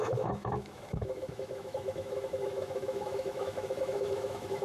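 Home-built EVAP smoke machine running: baby oil bubbling and crackling on its hot nichrome wire, over a steady two-note hum from its rewound microwave-oven transformer. A couple of sharp knocks in the first second or so.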